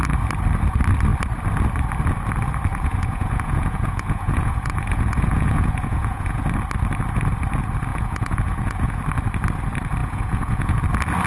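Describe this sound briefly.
Motorcycle engine running at road speed under heavy wind rush on the handlebar-mounted camera's microphone.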